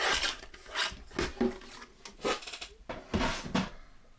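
Paper rustling and being handled, with a few sharp knocks, the loudest about one and a half seconds in, as a plastic paper trimmer is lifted off the cutting mat.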